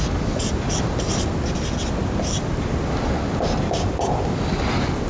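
Dry-erase marker writing on a whiteboard: faint, short squeaky strokes as letters and symbols are drawn, then a few soft clicks about three and a half seconds in.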